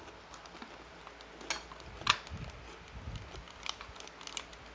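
Eating sounds: chewing, with a few sharp clicks and clinks of chopsticks and utensils against dishes, the loudest about two seconds in, over a low steady hum.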